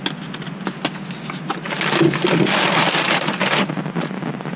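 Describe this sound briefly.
Camping gear being handled: scattered light clicks and knocks.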